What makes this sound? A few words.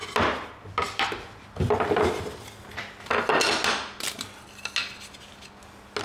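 wooden boards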